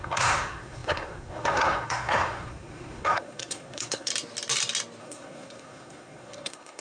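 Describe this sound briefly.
Irregular clicks, taps and light metallic clinks of a pressed-steel Nylint Bronco toy being reassembled by gloved hands, as its wheels and axles are fitted.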